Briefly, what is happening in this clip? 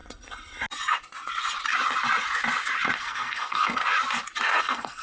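Metal spoon stirring and scraping a thick, sticky jaggery and rice-flour paste around a metal pot as it cooks down, with many small scrapes, clicks and wet smacks.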